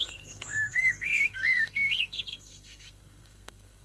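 A bird singing a quick run of warbling whistled notes, rising and falling, that stops about three seconds in.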